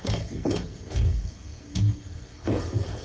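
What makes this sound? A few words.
handling noise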